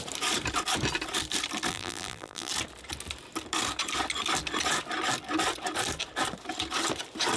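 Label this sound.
drawknife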